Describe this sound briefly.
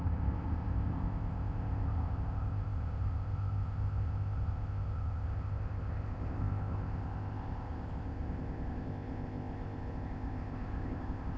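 Kawasaki Z400's 399 cc parallel-twin engine running while riding through city traffic.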